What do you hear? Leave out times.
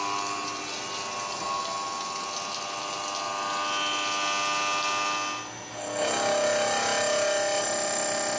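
CNC turn-mill machine cutting a metal part.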